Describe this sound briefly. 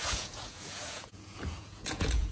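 Handling and rustling as a hotel room door with a key-card lock is opened and let shut.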